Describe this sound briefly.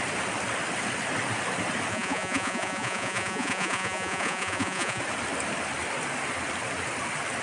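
Heavy rain pouring down onto a flooded street: a loud, steady rushing hiss of rain splashing into standing water.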